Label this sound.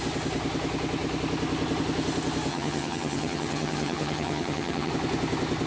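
sawmill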